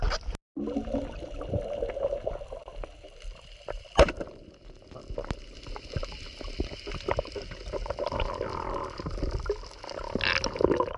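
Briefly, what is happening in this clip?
Sea water gurgling and sloshing around a camera in the water, with scattered small clicks and knocks.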